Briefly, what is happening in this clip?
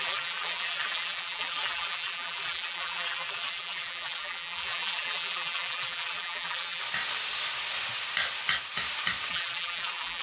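Minced meat sizzling steadily in hot olive oil in a frying pan.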